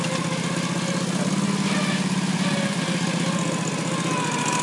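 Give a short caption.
Engine of a twin-tracked ATV running steadily at a fairly constant speed.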